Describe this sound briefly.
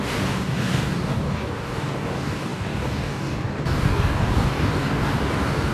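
Boat under way on open sea: wind buffeting the microphone and rushing water over a steady low engine hum.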